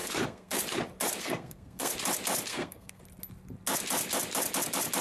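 AK-pattern rifle firing: several separate shots a fraction of a second apart, a pause of about a second, then a fast, evenly spaced string of shots near the end.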